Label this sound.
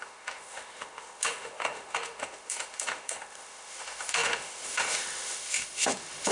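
hand tools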